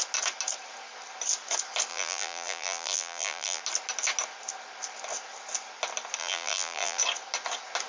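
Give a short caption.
Kitchen scissors snipping chopped salad of cooked chicken breast, lettuce and bell pepper in a glass bowl.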